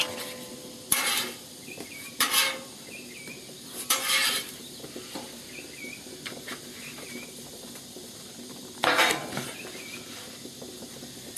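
A metal spatula scrapes across the steel top of a Blackstone griddle in five short strokes, sliding under pancakes to lift and stack them.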